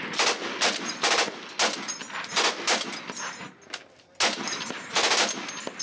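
Browning M2 heavy machine gun firing a string of heavy, echoing shots, irregularly spaced, with a short pause about four seconds in before the firing resumes.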